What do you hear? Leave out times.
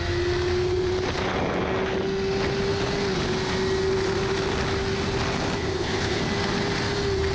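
Sport motorcycle engine running hard at high revs at around 240 km/h, heavily mixed with wind rush.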